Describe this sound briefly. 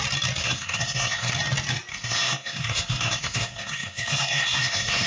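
Electric hand mixer running, its beaters whipping heavy cream in a glass bowl as the cream thickens toward stiff peaks.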